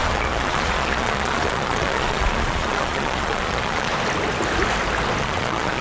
Łyna-Zamek - River Łyna near Olsztyn's castle (2)
Without footsteps sound.
21 November 2011, 16:15